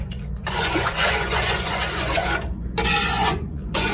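Metal ladle stirring a coconut milk and brown sugar mixture in a nonstick frying pan, scraping and swishing in three passes with two short breaks.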